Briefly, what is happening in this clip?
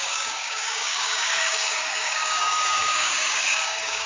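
Angle grinder running with its grinding disc pressed against the steel knife of a wood planer's cutterhead, sharpening it: a steady high grinding hiss over the motor's whine, whose pitch wavers slightly.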